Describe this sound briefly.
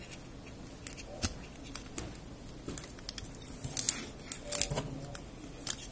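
Small plastic clicks and taps with faint rustling as a USB card reader and a USB plug are handled and fitted together, a few sharper clicks standing out.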